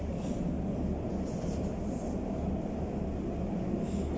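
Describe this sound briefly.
Cabin sound of a Moscow Metro 81-775/776/777 train running through the tunnel: a steady, loud rumble of wheels and running gear.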